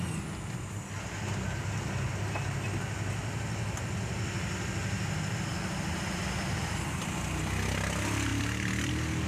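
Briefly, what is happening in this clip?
Engine of a heavy vehicle running steadily under way, heard from inside the cab as a loud, deep drone.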